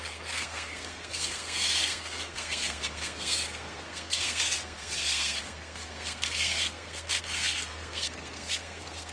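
Short, irregular rubbing and scraping strokes, roughly one a second, over a steady low hum: a painter's bare feet and paintbrush working across a large canvas sheet laid on the ground.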